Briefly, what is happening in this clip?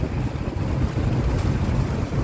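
Steady low rumble of tyre and wind noise inside a moving car's cabin, picked up on a phone microphone, with a few brief knocks.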